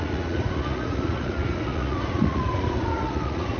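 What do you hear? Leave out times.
A loaded barbell dropped on the floor: one heavy thud.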